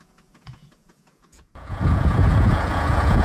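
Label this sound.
truck engine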